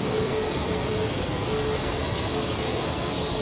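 E4 series Max double-decker Shinkansen train moving slowly alongside the platform: a steady rolling rumble with a faint hum that pulses on and off.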